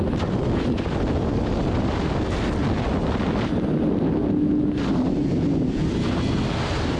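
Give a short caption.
Heavy wind rush over an onboard camera microphone at racing speed, with the Kawasaki Ninja 400's parallel-twin engine running hard underneath it; the engine's note rises and falls faintly in places.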